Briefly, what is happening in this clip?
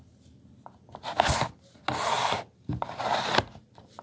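Slide eraser of a children's magnetic drawing board being pushed along under the screen, wiping the drawing.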